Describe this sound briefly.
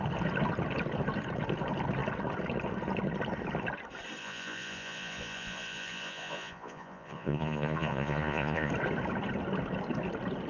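Scuba diver breathing through a regulator underwater: a short hissing inhale through the demand valve.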